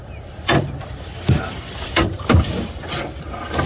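A string of about six irregular knocks and thumps, the loudest about a second in.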